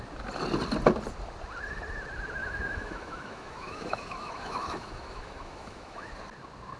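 RC crawler truck's electric motor and drivetrain whining, the pitch wavering up and down as it crawls over rock, with a sharp knock about half a second in.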